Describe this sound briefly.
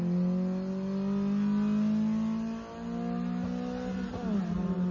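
Honda Prelude engine heard from inside the cabin, accelerating hard through the gears.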